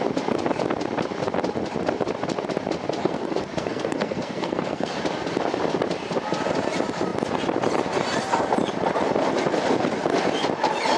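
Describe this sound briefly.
Passenger train running at speed, heard from on board: a steady rush of wheels on rail with a fine, rapid rattle of clicks throughout.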